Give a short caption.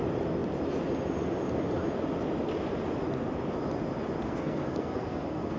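Steady city street traffic noise.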